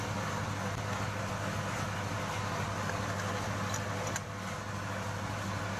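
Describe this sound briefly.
Honda Scoopy FI's single-cylinder engine running with the CVT cover off, a loud, steady mechanical running sound with a strong low hum.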